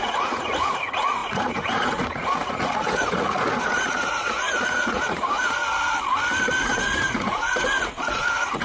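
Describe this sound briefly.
Battery-powered radio-controlled truck's electric motor and gears whining, the pitch rising and falling with the throttle as it drives through snow.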